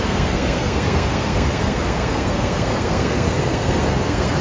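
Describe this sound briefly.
Whitewater rapids of Johnston Creek rushing through a narrow rock canyon.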